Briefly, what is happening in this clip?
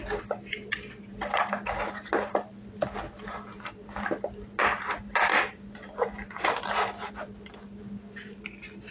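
Large hollow plastic building bricks clicking and clacking as they are pressed together and set down on a hard surface, with short scraping rubs, in irregular bursts separated by brief pauses.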